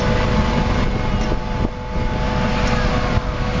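Airbus AS365 N3 Dauphin's twin Turbomeca Arriel 2C turboshaft engines running on a ground run as the main rotor begins to turn. A steady turbine whine sits over a low rumble.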